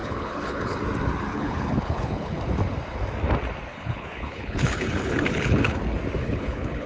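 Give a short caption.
Inline skate wheels rolling over rough wet asphalt, with wind buffeting the microphone.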